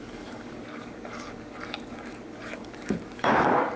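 Soft scraping and light taps of a silicone spatula in a glass mixing bowl as flour is poured onto melted butter and stirred in. A short, louder rush of noise comes about three and a half seconds in.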